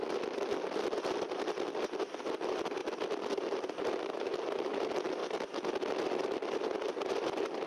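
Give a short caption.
A car driving steadily along a road: continuous road and engine noise with a fine crackle running through it.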